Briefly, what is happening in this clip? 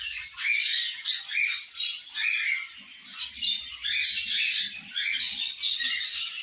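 A room of caged small parrots, budgerigars among them, chattering and chirping all at once: a dense, continuous stream of overlapping high, short calls and squawks.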